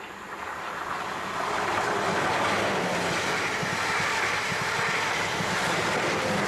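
South Western Railway electric multiple-unit train passing close by: the rush of wheels on rail grows louder over the first two seconds as it nears, then holds steady and loud as the coaches run past, with a low hum under it.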